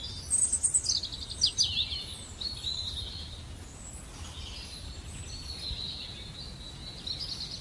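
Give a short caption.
Forest ambience with birds chirping and calling over a steady low rumble.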